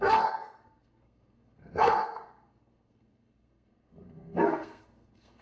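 Airedale terrier barking three times, loud and a second or two apart.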